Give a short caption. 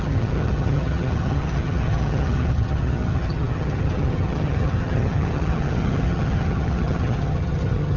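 Old John Deere tractor's engine running steadily at road speed, heard from inside the cab.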